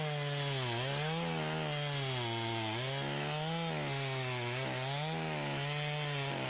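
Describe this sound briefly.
1979 Partner S55 55cc two-stroke chainsaw cutting at full throttle, its engine note warbling up and down.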